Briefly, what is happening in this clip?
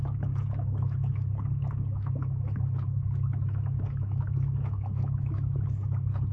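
Small lake waves lapping and trickling in many little irregular splashes, over a steady low hum.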